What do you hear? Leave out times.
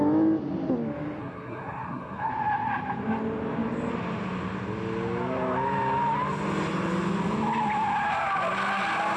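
Ford Focus RS Mk1's turbocharged 2.0-litre four-cylinder driven hard on a circuit, its revs climbing and dropping again and again through gear changes.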